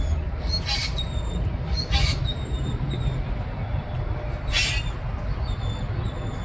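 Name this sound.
birds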